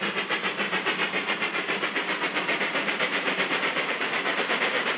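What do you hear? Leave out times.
Small 'Terrier' 0-6-0 tank steam locomotive working a train past, its exhaust beats coming fast and even.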